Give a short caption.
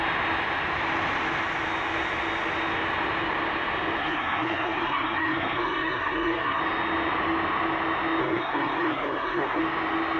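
Airbus A330-300's two General Electric CF6-80E1 turbofans running at taxi idle as the airliner taxis: a steady jet rush with a constant low hum and a faint high whine.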